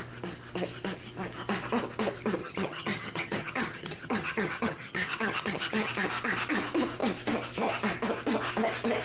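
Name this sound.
monkey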